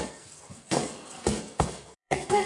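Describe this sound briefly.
Boxing gloves landing punches on a trainer's pads: a quick series of sharp smacks in clusters of two or three.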